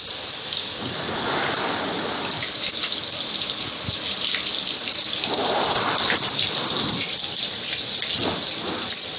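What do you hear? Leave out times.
Hose spray nozzle hissing steadily, its water spattering and pattering on the metal lid and control panel of a gas grill, with a few louder swells in the spray.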